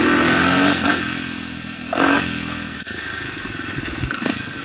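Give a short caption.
Dirt bike engine revving up and down as it is ridden over a rough trail, with short knocks from the bumpy ground.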